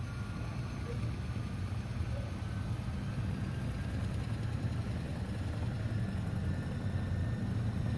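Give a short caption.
CH-47 Chinook tandem-rotor helicopter running on the ground: a loud, steady low rotor and engine drone with a faint turbine whine that rises slightly.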